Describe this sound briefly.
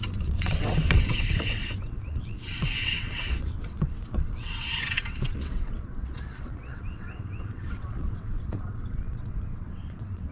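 A motor running with a low hum.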